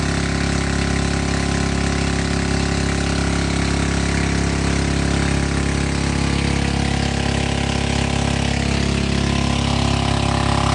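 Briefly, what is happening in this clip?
Small boat engine running steadily, loud and close.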